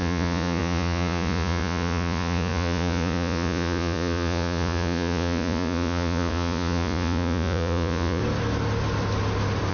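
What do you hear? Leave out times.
Bandolero race car engine running at sustained high revs on track. The note holds steady, with small rises and dips in pitch.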